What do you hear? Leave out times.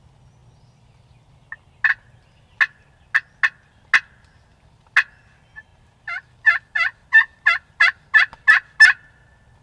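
Loud turkey hen-style calling.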